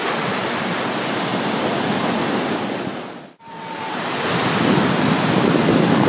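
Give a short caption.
Surf washing onto a beach, a steady rushing noise, with wind buffeting the microphone.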